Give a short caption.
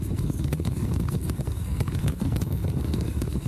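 Ride noise from a bicycle-mounted camera: a steady low rumble with quick, irregular clicks and rattles as the bike rolls over paving stones, with the engines of tractors and lorries alongside.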